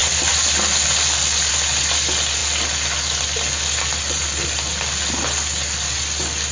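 Hot oil sizzling in a non-stick frying pan as a tadka of cumin, chillies, ginger-garlic paste and curry leaves fries, with a spatula stirring through it and scraping lightly on the pan. The sizzle eases a little over the few seconds.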